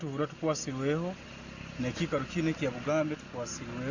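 A man speaking in short phrases, with a steady engine hum underneath from an idling vehicle, heard between his words.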